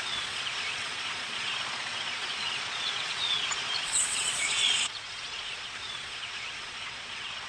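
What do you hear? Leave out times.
Nature ambience of birds chirping and insects trilling.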